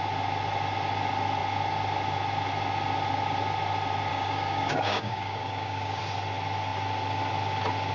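Harrison M300 geared-head lathe running steadily with a high, even gear whine while a die in a tailstock die holder cuts a thread on the end of an M8 bolt. A single sharp clack about halfway through.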